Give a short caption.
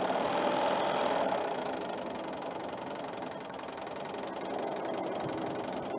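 Small model oscillating two-cylinder steam engine, horizontally opposed and single-acting, running fast with a steady, even clatter.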